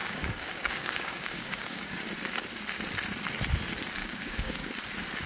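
Light rain falling steadily: a fine, even patter of drops, with a few soft low thumps.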